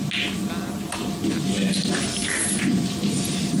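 Sharp clicks of snooker balls as a shot is played: the cue striking the cue ball about a quarter second in, then the cue ball hitting the black about a second in, with a few fainter clicks after.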